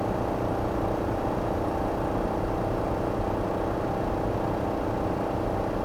this is a dark and infrequently visited narrow corner, between houses and the railroad embankment. an aircon ventilator is slightly moving, another train passes.